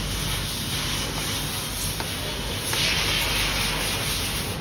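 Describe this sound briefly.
Rubbing and rustling of fingers handling and twisting the thin stripped wires of an orange cable, over a steady low hum.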